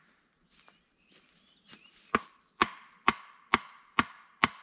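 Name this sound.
wood chopping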